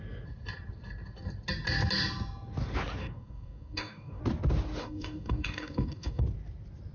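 Screwdriver and small screws on a finned metal heat-sink casing: scattered clicks and scrapes of the screwdriver tip on screw heads, with a loud, ringing metallic clink about two seconds in.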